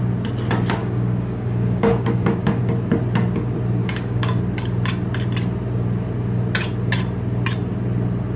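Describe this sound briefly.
Steel spatulas tapping, chopping and scraping on a rolled-ice-cream cold plate as they work soft chocolate dessert, in irregular sharp clicks with a steady low hum underneath.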